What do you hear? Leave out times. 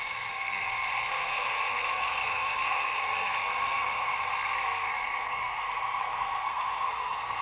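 Sound decoder of a Roco HO model of the SNCF BB 67349 diesel locomotive, playing a diesel engine running through the model's small speaker.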